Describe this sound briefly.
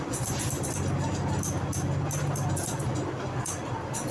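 Straight razor scraping through beard stubble in short strokes: faint, irregular crisp crackling clicks.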